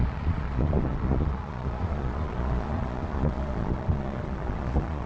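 Wind buffeting the microphone: a low, rushing rumble that surges unevenly in gusts.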